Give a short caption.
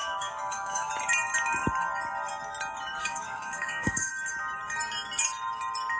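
Many hanging metal tube wind chimes ringing together as a hand sets them swinging, with many overlapping sustained tones.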